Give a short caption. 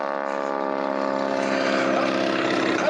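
Boeing Stearman biplane's nine-cylinder Pratt & Whitney R-985 radial engine and propeller droning loudly on a close pass.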